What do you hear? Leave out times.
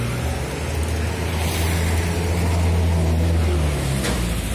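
Road traffic: a motor vehicle's engine running close by with a low steady hum.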